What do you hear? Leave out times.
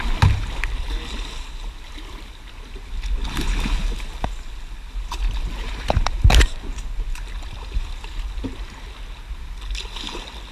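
Kayak paddle strokes splashing in fast-flowing floodwater, with the rush of the current.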